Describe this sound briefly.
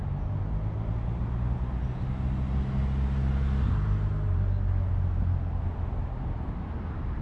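Motor traffic passing on the road.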